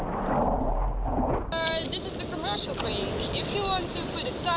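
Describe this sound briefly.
Water rushing and splashing around a surfboard as it paddles into and rides a wave, heard muffled through a board-mounted action camera's microphone, with wind buffeting.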